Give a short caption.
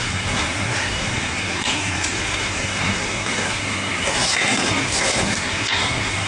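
A metal spoon stirring and scraping a thick spice paste around a wok, in irregular scrapes and knocks over a steady low background.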